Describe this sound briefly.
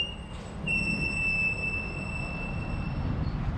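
Wind rumbling on the microphone and road noise while riding a bicycle.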